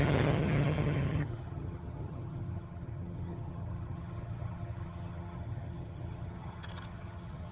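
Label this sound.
aircraft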